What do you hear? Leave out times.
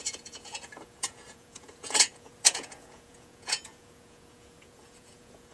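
Light clicks and knocks of a power supply circuit board being handled and set in a small bench vise.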